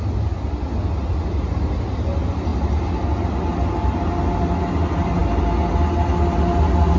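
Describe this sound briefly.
Diesel locomotives of a GE test train, led by a GE Evolution Series unit, approaching and crossing a bridge: a low engine rumble growing steadily louder as the train nears.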